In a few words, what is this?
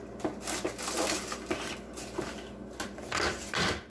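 plastic wrap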